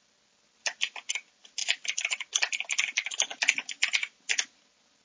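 Computer keyboard typing: a quick run of keystrokes for about four seconds, then a short pause and a couple more keystrokes near the end. The keystrokes are faint.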